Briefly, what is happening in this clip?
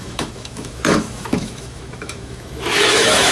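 Rotary cutter rolled through layered quilting fabric along an acrylic ruler on a cutting mat.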